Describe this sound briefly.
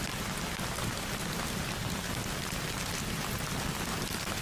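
Steady rain mixed with a crackling fireplace, with scattered sharp pops and ticks.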